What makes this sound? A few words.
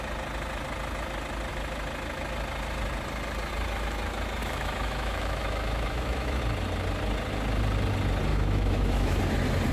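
diesel engine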